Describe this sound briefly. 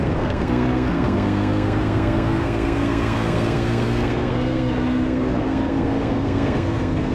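Honda CRF450RL single-cylinder four-stroke dual-sport motorcycle engine running under load, heard from on the bike, its pitch rising and falling with throttle and gear changes, with a few brief dips in revs.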